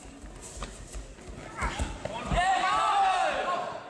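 Judo throw: a heavy thud of a body landing on the tatami mats about two seconds in, with a few lighter knocks of feet and bodies before it. Right after, several voices shout at once, louder than the throw.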